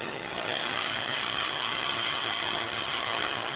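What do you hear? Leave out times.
Metal lathe turning a steel crankshaft, the cutting tool running against the spinning shaft with a steady grinding noise.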